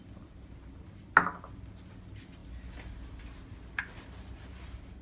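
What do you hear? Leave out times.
Ceramic dessert cups and a blender jar clinking.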